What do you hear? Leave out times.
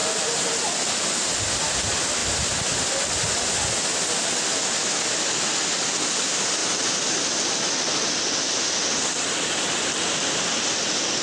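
Heavy typhoon rain pouring steadily onto vegetation and wet ground, with muddy runoff water rushing over the soil.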